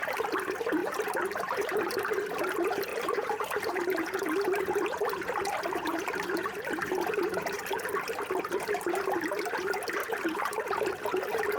Ottange, France - Strange pipe
In an underground mine, a water stream is busting in a pipe. The microphones are buried into the pipe. As this, you can hear the inside ambience. You couldn't really hear this when walking. You have just to spot the pipes, as they often offer quaint vibes. After, you're lucky or not, as some pipes are dreary.
26 March 2016